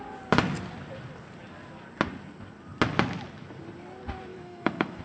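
Aerial fireworks shells bursting overhead: about eight sharp bangs spread over the few seconds, some coming in quick pairs. Crowd voices are heard underneath.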